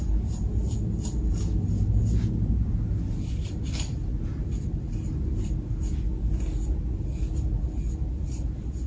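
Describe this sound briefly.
A comb raked repeatedly through a thick afro wig.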